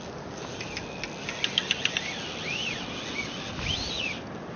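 A fly reel's click-and-pawl drag ticks in a quick run of sharp clicks with a fish on the line. A few short whistles, each rising and then falling, follow over a low steady hiss.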